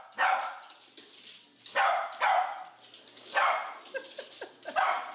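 Small dog barking in quick pairs, about seven barks, at a remote-control toy car in play.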